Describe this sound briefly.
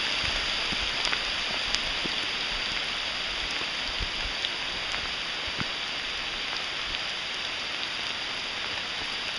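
Steady rain falling on forest foliage and the trail: an even hiss with scattered sharp ticks of single drops.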